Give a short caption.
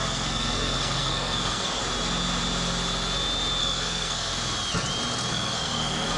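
Electric drill turning a step drill bit through 1.2 mm steel plate: a steady high motor whine that dips briefly in pitch now and then.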